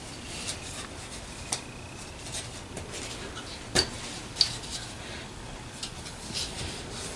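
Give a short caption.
Hard PVC pipe pieces being handled and pressed together by hand as they are glued with PVC cement.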